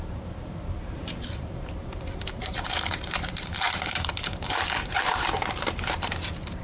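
Wrapper of a Bowman baseball card pack torn open and crinkled in the hands, a string of sharp crackles starting about two and a half seconds in and lasting some four seconds.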